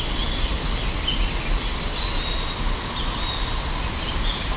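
Outdoor ambience: faint short bird chirps scattered over a low steady rumble.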